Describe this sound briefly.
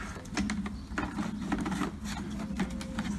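Irregular clicks and light rattles of plastic and hose as an electric pressure washer's hose and cable are unwound and handled, over a steady low hum.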